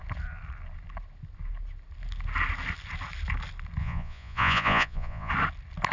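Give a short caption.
Skis swishing through deep powder snow, with wind rumbling on the pole-mounted action camera's microphone.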